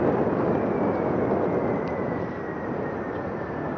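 Jet aircraft passing: a steady rush of engine noise with a faint whine that slowly falls in pitch.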